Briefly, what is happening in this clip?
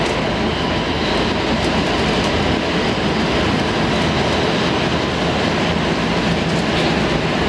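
Stockholm Metro C14 subway car running at steady speed, heard from inside the passenger car: an even rumble of wheels on rail, with a few faint clicks.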